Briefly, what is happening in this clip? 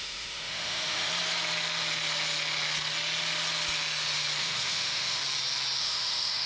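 Angle grinder cleaning dross and rust off the steel slats of a plasma cutting table.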